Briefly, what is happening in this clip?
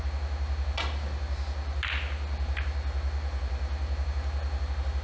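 Snooker balls clicking during a shot.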